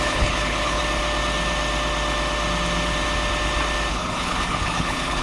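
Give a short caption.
The PACCAR PX-8 8.3-litre diesel of a 2012 Peterbilt 337 crane truck idling steadily while its hydraulic crane is being stowed.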